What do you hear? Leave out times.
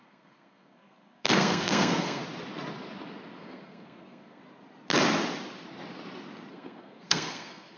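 Aerial firework shells bursting one after another.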